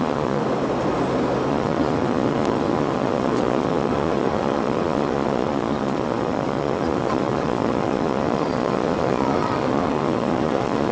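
Steady drone of an airliner cabin: engine and air noise at an even level, with a constant low hum underneath.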